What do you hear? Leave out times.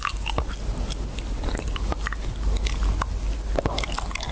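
Continuous dense crunching and crackling clicks, steady in level, over a constant low rumble.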